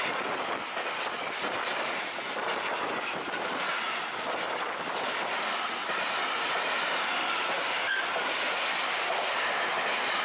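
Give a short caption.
Freight train passing close by at speed: tank-container wagons rumble and clack continuously over the rails.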